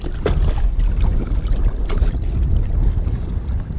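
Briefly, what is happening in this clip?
Wind buffeting the microphone as a steady low rumble, with lake water lapping against the boat hull. A few short splashes come from a muskellunge in a landing net at the water's surface.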